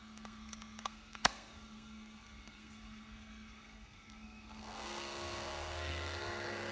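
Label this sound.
hair clipper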